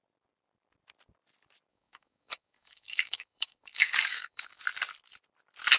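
Translucent purple glitter slime pressed and poked in its clear plastic tub, giving scattered crackles and clicks. They start about half a second in, grow denser toward the middle, and end with the loudest crackle just before the end as the slime is tipped from the tub.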